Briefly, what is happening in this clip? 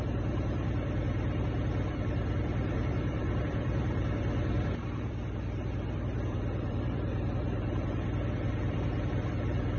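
Large truck's diesel engine idling steadily, a deep even rumble.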